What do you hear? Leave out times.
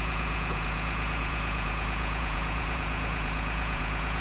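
Large diesel engine idling steadily.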